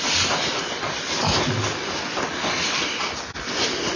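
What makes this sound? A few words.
pool cue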